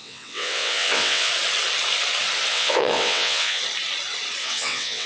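Vegetables sautéing in oil in an enamel pot, a steady sizzle that jumps up suddenly about half a second in as the lid comes off. Two short knocks of metal, the louder one about two and a half seconds in.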